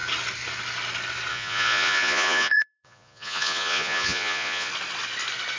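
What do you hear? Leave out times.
Battery-operated TrackMaster toy train running on plastic track: a steady whining motor and rattle, its pitch slowly wavering, with scattered clicks.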